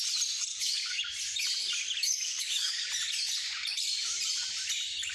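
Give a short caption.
Budgerigars warbling and chattering without pause, many high chirps and squawks overlapping from several birds at once.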